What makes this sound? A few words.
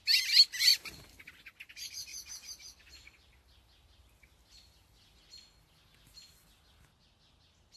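blackbird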